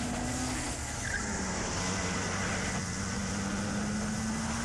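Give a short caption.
Racing kart's engine heard onboard at racing speed.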